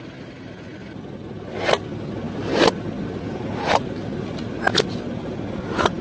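A hammer knocking sharply about once a second, six knocks with a quick double knock near the middle.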